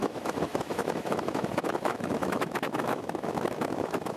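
Violent tornado wind rushing and buffeting against the vehicle and microphone, a loud, continuous noise broken by many quick crackles.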